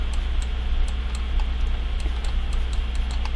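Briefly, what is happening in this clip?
Scattered, irregular clicks from a computer keyboard and mouse, over a steady low electrical hum and hiss.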